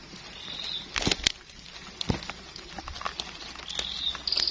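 Scattered sharp snaps and light rustles in dry forest litter, with a high, rapid trill from a small creature starting near the end.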